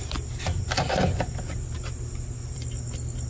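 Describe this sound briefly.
Crickets trilling steadily over a low hum.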